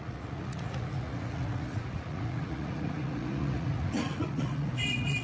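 Light clicks and handling sounds from fingers threading the needle of a sewing machine, over a steady low hum. There is one sharp click about four seconds in and a short run of small clicks near the end.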